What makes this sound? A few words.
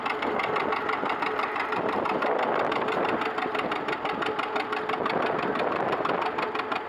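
tractor engine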